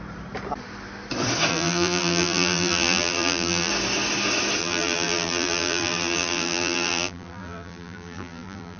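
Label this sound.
blender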